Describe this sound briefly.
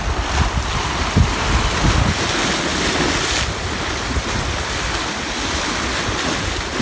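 Small waves washing and splashing over shoreline rocks.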